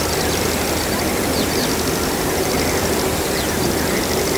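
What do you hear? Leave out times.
Steady background noise with faint, short, repeated chirping calls of wild animals.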